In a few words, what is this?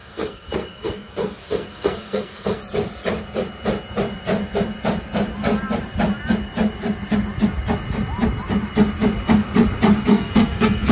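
steam locomotive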